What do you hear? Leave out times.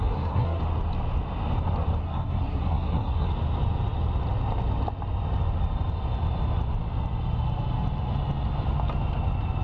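Touring motorcycle engine running at road speed with wind rushing over the bike.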